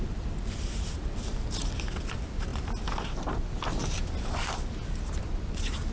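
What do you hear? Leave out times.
Paper rustling and light handling noises in short scattered bursts, over a steady low electrical hum.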